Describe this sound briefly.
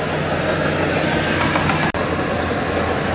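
Heavy diesel engine of earthmoving machinery, a bulldozer or dump truck, running steadily under load.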